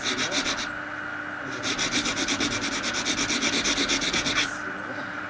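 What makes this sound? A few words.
file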